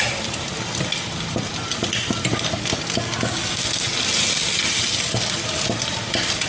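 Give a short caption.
Egg-coated bread rolls sizzling in butter in a nonstick frying pan, with many light, sharp clicks of a fork tapping the pan as the rolls are turned over.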